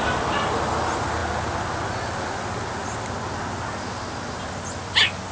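Steady outdoor background rumble and hiss, with one short, high, sharp call about four and a half seconds in.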